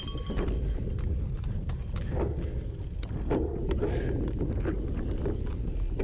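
Wind rushing over an on-bike camera's microphone during a cyclocross race, with the bike's irregular clattering knocks as it rattles over rough ground.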